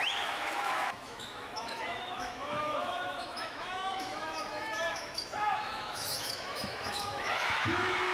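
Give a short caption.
Basketball game sounds in a gymnasium: a ball dribbling and bouncing on the hardwood under steady crowd noise and chatter, with a couple of abrupt cuts in the sound.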